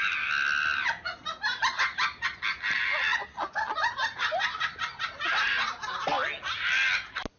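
A person laughing hard in rapid bursts, with a few longer, high-pitched squeals.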